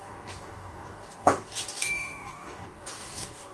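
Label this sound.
granola stirring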